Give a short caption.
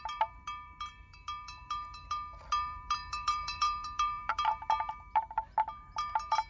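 Bells worn by grazing water buffaloes, clanking irregularly as the animals feed and move, in uneven runs with brief lulls.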